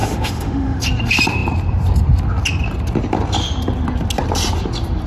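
Tennis rally on a hard court: about six sharp pops of balls struck by rackets and bouncing, the two loudest about a second in and near the middle of the clip, with brief sneaker squeaks between them.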